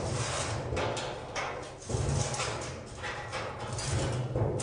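Steel ring of a Puxin biogas digester mold being dragged across a concrete floor: a loud, continuous scraping rumble with knocks from the metal panels, easing briefly about two seconds in.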